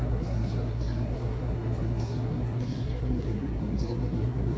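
Small birds chirping in short high bursts every second or so, over a steady low outdoor rumble.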